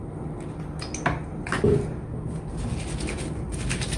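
Cotton dish towel being scrubbed dry between the hands, the fabric rubbing against itself as detergent is worked into a sauce-and-grease stain. Two short knocks come a little after the first second, the second one the loudest sound, and the scrubbing grows busier near the end.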